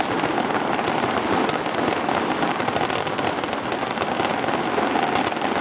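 Aerial fireworks display: shells bursting in quick succession, making a steady, dense crackling with no single standout boom.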